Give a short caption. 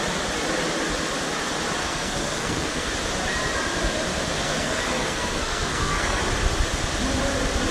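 Steady wash of indoor swimming pool hall noise: water splashing and running, with faint, echoing, indistinct voices of swimmers.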